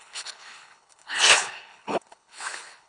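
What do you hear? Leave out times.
A man's forceful bellows-style yoga breathing (Bhastrika, 'peaceful warrior breathing'): about five short, hard exhalations, with softer, longer inhalations between some of them.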